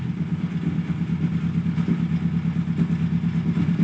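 A small engine running steadily at idle close by: a low, even hum with a fast regular throb.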